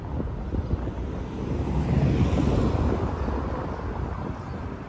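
Wind buffeting the action camera's microphone while cycling along a city street, over a steady traffic rumble. A car passes about two seconds in, swelling and then fading.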